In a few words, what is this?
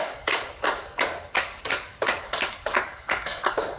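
claps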